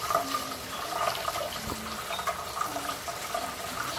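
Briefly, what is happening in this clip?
Kitchen tap running in a steady stream onto a plate, the water splashing as a budgie bathes under it.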